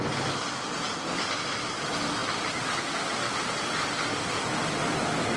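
Show-fountain water jets spraying from nozzles in a lagoon, with the spray raining back onto the water surface: a steady rushing hiss with a low rumble underneath.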